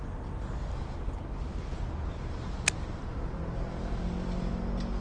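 Steady low rumble of road traffic, with a single sharp click about three seconds in. From about halfway through, a low engine hum joins it.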